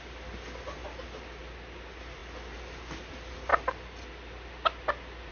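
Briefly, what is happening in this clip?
Serama bantam rooster clucking in short calls, in small groups.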